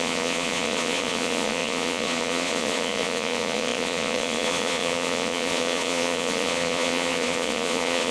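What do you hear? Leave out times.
Steady, unchanging whir of a small electric motor with a constant hum.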